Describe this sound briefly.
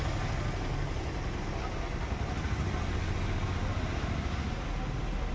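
Steady low rumble of an engine idling.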